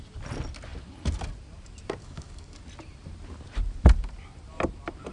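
Scattered knocks and clicks of handling on a bass boat's deck, with one loud, deep thump about three and a half seconds in.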